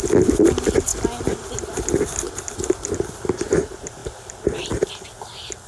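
Indistinct murmured speech close to a phone's microphone for about the first second, then scattered clicks and knocks of the phone being handled.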